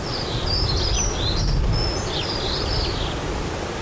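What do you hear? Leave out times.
Garden birdsong.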